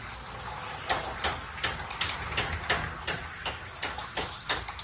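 Quick, irregular clicks and taps of metal against the stall's steel pots and containers as they are handled, starting about a second in and coming several times a second.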